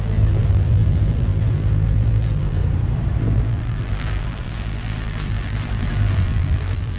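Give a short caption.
A vehicle's engine running, a steady low rumble with little change in level.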